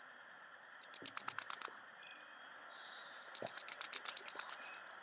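A bird singing: two runs of rapid, high-pitched chirps at about ten notes a second, the second run longer, over a faint steady hiss.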